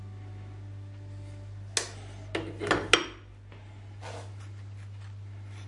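Metal parts clattering and knocking as an aluminium mounting plate is handled and set down on a milling machine's steel table. There are several sharp knocks about two to three seconds in and a softer one shortly after, over a steady low hum.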